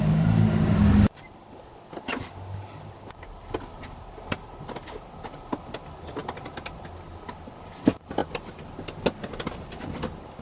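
Light, scattered clicks of steel tweezers and tiny wooden pegs tapping against a small carved wooden part. Before them, a rising mechanical hum in the opening second and a half cuts off abruptly.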